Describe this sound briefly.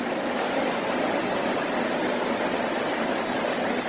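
ITX-Cheongchun electric train standing at the platform, its onboard equipment giving a steady, even hum with a faint held tone.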